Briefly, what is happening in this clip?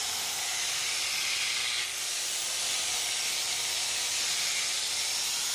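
Electric angle grinder with an abrasive disc running continuously against a steel motorcycle exhaust muffler, its motor whine wavering in pitch under a loud grinding hiss, with two brief dips in level.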